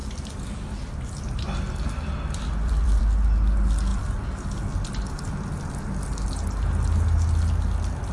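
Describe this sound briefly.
Water from a shampoo-basin sprayer running over hair and splashing into a salon sink during a hair rinse.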